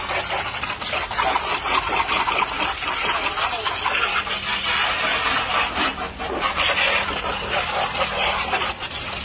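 Pressure-washer jet spraying water over a car's engine bay: a steady hiss with spattering as the spray strikes the engine and plastic covers.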